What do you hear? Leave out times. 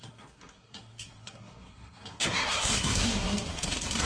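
Scattered light clicks.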